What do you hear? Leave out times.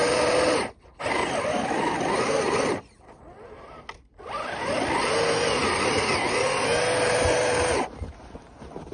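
RC off-road truck's electric motor and gears whining in bursts of throttle as it pushes through deep snow, the pitch rising and falling with speed and dropping away in several short pauses.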